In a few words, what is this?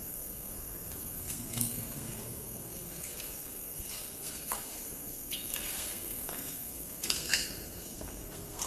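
footsteps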